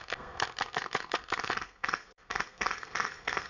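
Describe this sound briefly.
Airsoft rifle shots fired in quick semi-automatic succession.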